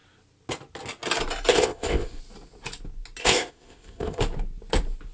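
Hard plastic knocks, clicks and rattles of a cordless jigsaw/sabre saw and its 20 V battery pack being fitted into their hard plastic carry case, starting under a second in.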